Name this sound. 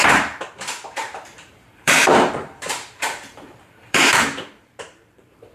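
toy blaster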